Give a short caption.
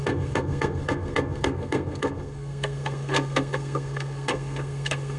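Hammer blows on the steel locking ring of a fuel pump, tapping it clockwise to lock the pump into the tank.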